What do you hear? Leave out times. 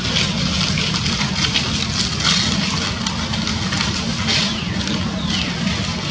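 Dry leaves and wood crackling and rustling as macaques shift and climb around, over a steady low background hum.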